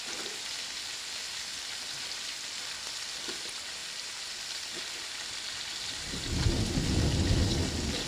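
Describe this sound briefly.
Cubes of young jackfruit frying in hot oil in a steel kadai, a steady sizzle with rain falling.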